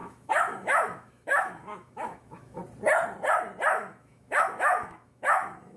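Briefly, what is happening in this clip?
Puppies barking in quick runs of two or three sharp barks, over and over.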